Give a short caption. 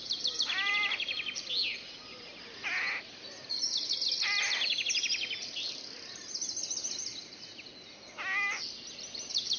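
Forest ambience of several birds singing.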